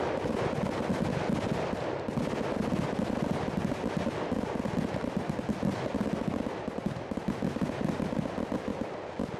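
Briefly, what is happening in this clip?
Fireworks barrage.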